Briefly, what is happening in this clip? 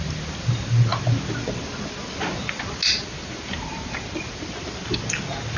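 Someone chewing grilled shrimp and cuttlefish, with scattered small clicks from fingers and shell as the shrimp is picked apart by hand.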